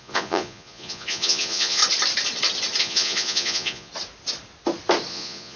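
Stiff oil-painting brush scrubbing and dabbing paint: a quick run of dry, scratchy strokes for a couple of seconds, with a few single taps before and after.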